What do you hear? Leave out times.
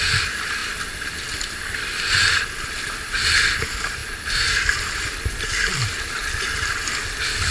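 Rushing white water of a river rapid heard from a kayak.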